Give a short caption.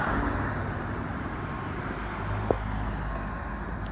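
Fire truck's diesel engine idling in its bay, a steady low hum with a few sharp knocks.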